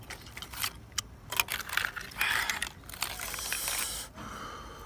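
Cooked shellfish shells clinking and scraping against each other and the pan as fingers pick through them, with a run of sharp clicks in the first two seconds.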